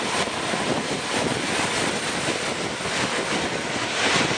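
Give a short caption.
Diesel-hauled passenger train running along the line, heard at an open coach window: a steady rush of wheels on rail and air.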